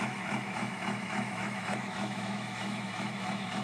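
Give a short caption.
Cummins diesel truck engine running steadily at an even speed, with no revving.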